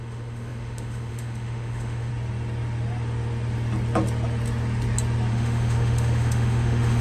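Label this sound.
spatula stirring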